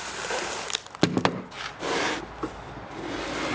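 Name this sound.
cardboard box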